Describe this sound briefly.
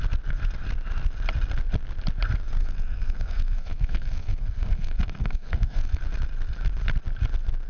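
Downhill mountain bike ridden fast over a rough dirt trail, heard from a camera on the bike or rider: heavy wind rumble on the microphone with constant rattling and knocking of the bike over the ground.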